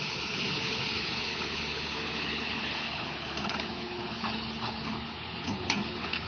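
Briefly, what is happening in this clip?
2007 Doosan DX140W wheeled excavator's diesel engine running steadily under working load as the bucket digs soil.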